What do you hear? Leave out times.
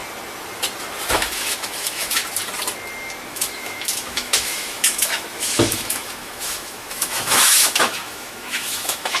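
A refrigerator door and its pull-out drawer being opened and shut, with scattered clicks and knocks as containers are handled and a few stretches of sliding hiss.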